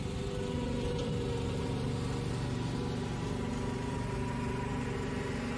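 Small engine of a ride-on double-drum roller running at a steady speed as the machine rolls over the lawn.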